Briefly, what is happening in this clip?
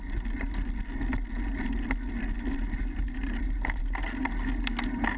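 Mountain bike rolling fast over a dirt singletrack trail, heard from a camera mounted on the rider or bike: a steady low rumble of wind and motion on the microphone, with frequent sharp rattles and clicks as the bike jolts over bumps.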